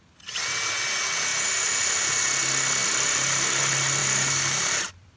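Makita cordless hammer drill with its hammer action off, running in plain rotary mode as a masonry bit bores into concrete. A steady high motor whine starts sharply about half a second in and cuts off sharply near the end.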